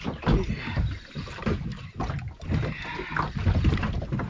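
Water slapping and sloshing against the hull of a small boat, with uneven low buffeting from wind on the microphone.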